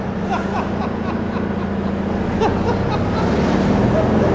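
Wood chipper's engine running steadily at speed, just started and idling up to drive the shredder drum.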